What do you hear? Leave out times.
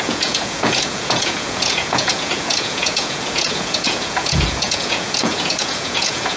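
Weight-driven mechanical cuckoo clock (vintage Lötscher Classic Brienz Chalet) ticking steadily.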